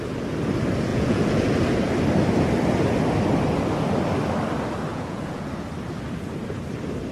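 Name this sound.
ocean waves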